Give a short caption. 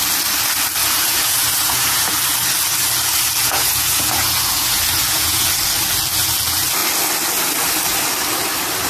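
Chicken thigh pieces sizzling in a nonstick frying pan as they are stirred and turned with a spatula, a steady frying hiss with a few light knocks of the spatula against the pan.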